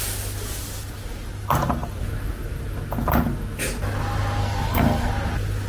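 A few light knocks and clatters as butter is handled and set into a stainless-steel mixing bowl on a kitchen scale, over a low steady hum.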